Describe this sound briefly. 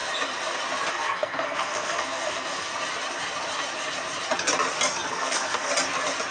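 Wire balloon whisk beating a thin matcha custard mixture in a stainless steel bowl: a steady rapid scraping and sloshing of the wires against the metal, with an occasional louder clink.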